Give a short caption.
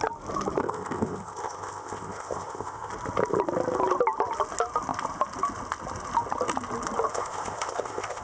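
Water rushing and bubbling as picked up by a camera underwater: a muffled, churning noise with scattered small clicks.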